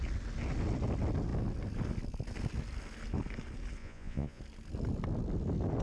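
Bike descending a dirt singletrack covered in dead leaves: wind buffeting the microphone over tyre rumble, with frequent knocks and rattles from the bike over bumps.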